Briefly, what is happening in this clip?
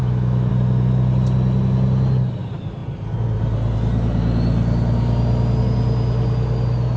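Peterbilt 389's Caterpillar 6NZ (C15) inline-six diesel heard from inside the cab, running steadily under way.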